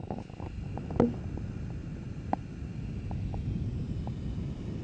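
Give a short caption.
2010 21.5-inch iMac's internal fans running at maximum speed, set there by smcFanControl to cool a hot CPU. It is a steady, pretty loud rush of air with a faint high whine, heard close to the vent.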